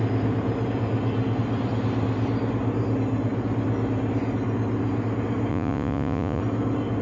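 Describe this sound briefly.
A large engine running steadily, a continuous low droning hum that holds one pitch throughout.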